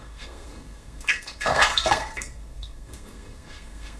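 A short rush of tap water lasting about a second, starting a little over a second in, as a disposable safety razor clogged with lather and hair is rinsed. Otherwise quiet.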